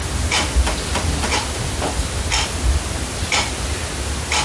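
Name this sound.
clock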